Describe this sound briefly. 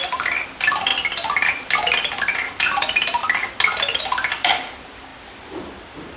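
Bell-filled wooden balls of a Miura Kiji 'Sazanami' marble toy rolling down zigzag rows of wooden rods, tapping the rods in quick, uneven runs of soft xylophone-like notes.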